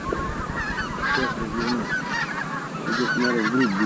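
A large flock of wild geese calling overhead: many overlapping honks and cackles without a break.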